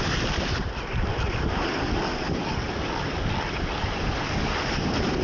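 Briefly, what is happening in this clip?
Ocean waves surging and breaking in foam against a rock ledge, with strong wind buffeting the microphone in a constant low rumble.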